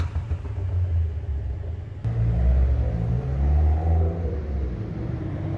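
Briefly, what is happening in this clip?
Sports car engines revved again and again in short blips, each rising and falling in pitch.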